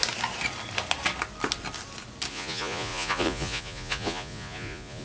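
Paper and glossy sticker sheets rustling and crinkling, with scattered light clicks and taps, as a disc-bound sticker book is leafed through and moved.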